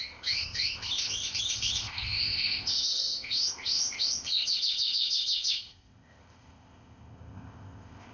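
Domestic canary singing: fast trills of short repeated notes that switch to a new note pattern every second or so, then cut off suddenly about five and a half seconds in.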